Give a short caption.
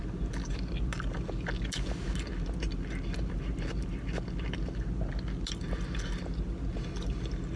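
A person chewing a mouthful of burger with her mouth closed: soft, wet mouth sounds and small clicks.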